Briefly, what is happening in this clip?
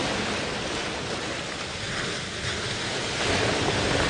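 Ocean surf.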